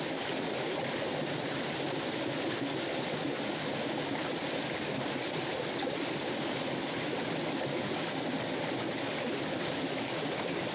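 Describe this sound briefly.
River water flowing with a steady rush of running water.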